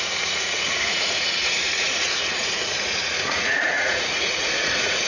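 Food cooking in a Trangia pot over its spirit burner, sizzling steadily at full heat. A brief ringing note sounds about three and a half seconds in.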